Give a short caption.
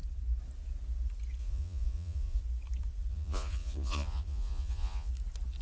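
A young seal surfacing in an ice breathing hole.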